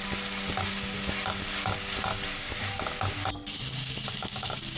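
Chopped onion, capsicum and tomato sizzling as they fry in butter and oil in a metal pan, with a spatula scraping and knocking against the pan about twice a second. About three and a half seconds in the sound breaks off briefly and the sizzle returns louder.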